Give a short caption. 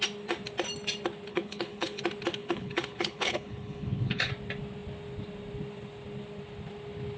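Light metallic taps and knocks on a bare four-cylinder Komatsu engine block: a few single knocks.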